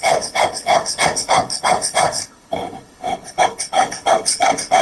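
Hand scraper cutting a bearing pattern into the sliding surface of a Schaublin 102 compound slide's lower part: quick, even scraping strokes at about four a second, a short pause near the middle, then another run of strokes.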